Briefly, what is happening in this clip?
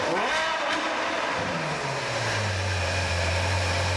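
Ferrari F12 berlinetta's V12 engine through its sports exhaust, blipped from idle in several quick revs that rise and fall.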